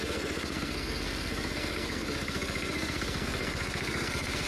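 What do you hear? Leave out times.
Mahindra 215 compact tractor's single-cylinder diesel engine running steadily with a fast, even beat as it pulls a small rotavator through the soil.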